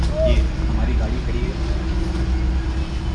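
Steady low rumble of a vehicle engine running, with a faint steady hum over it.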